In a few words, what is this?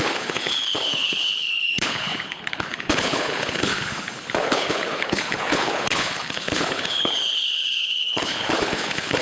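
fireworks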